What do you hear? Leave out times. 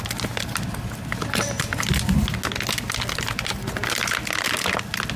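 Clear plastic bag crinkling as a hand handles it around a diesel pump head rotor.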